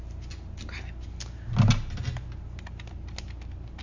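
Light plastic clicks from a corded telephone handset being handled and its buttons pressed, with one louder, heavier thump about two seconds in.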